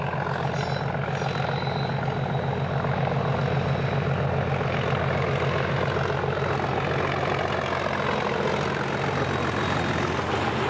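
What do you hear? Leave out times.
Class 37 diesel locomotive's English Electric V12 engine grunting under power while hauling hopper wagons, a steady low drone that grows louder as it approaches.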